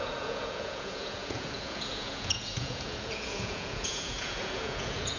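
Handball drill on a wooden sports-hall floor: a handball bouncing and players' footsteps, with sneakers giving a few brief high squeaks on the boards. The loudest knock, about halfway through, is a ball hitting the floor.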